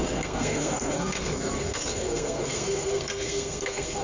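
Beef tripe sizzling on a large flat griddle, with a steady hiss, while a metal spatula scrapes and taps across the griddle in irregular sharp clicks.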